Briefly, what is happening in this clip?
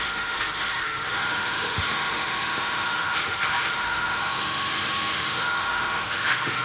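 A podiatry nail drill running with a steady whine while its burr grinds down a thick, yellowed big toenail.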